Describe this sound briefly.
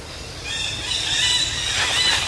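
High-pitched animal calls, short squawks and chirps.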